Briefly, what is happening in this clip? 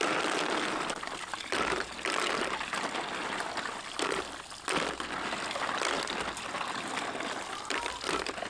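Snail shells clattering and clinking against each other and the aluminium basin as handfuls are stirred and scooped under running tap water, in irregular sharp knocks over the steady splash of the water.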